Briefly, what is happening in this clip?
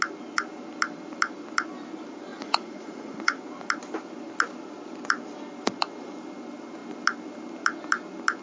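Smartphone on-screen keyboard key-press clicks as an email address is typed.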